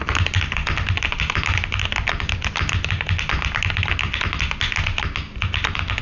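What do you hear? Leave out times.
Steady fast typing on a Gentleman 65 mechanical keyboard with a bocote wood top, polycarbonate bottom, POM plate, White Cow switches and GMK Botanical keycaps: a dense run of key clacks, broken by a few brief pauses.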